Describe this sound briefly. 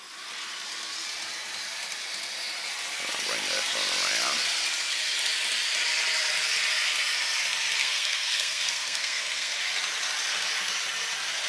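Model train diesel locomotive running on the track.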